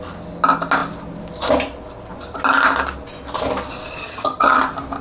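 Chocolate pieces and a metal spoon clattering in a stainless steel bowl: several separate clinks and scrapes, the loudest about two and a half seconds in and again near the end.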